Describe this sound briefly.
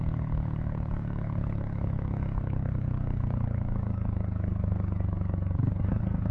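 Yamaha XSR155's single-cylinder engine running under way, heard from the rider's helmet.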